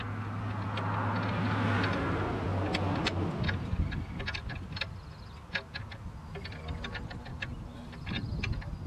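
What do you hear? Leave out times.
Light, irregular metallic clicks and ticks, some in quick clusters, of hand tools and bolts being worked on the front of a small-block V8 as its water pump and brackets are fitted.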